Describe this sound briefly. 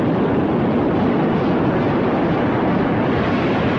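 A loud, steady rumbling noise with no clear rhythm, holding an even level throughout.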